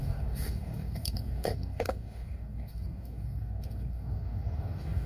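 A motorcycle helmet being handled: a few sharp clicks and knocks, the loudest two about one and a half seconds in, over a steady low rumble.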